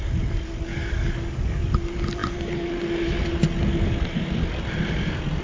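Wind buffeting an action camera's microphone while riding a bicycle along a paved path, with a steady low rumble of the ride. A faint steady hum runs through most of it and fades out near the end.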